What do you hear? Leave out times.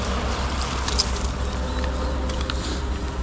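Steady low outdoor rumble on the camera's microphone, with a few faint ticks and no clear event standing out.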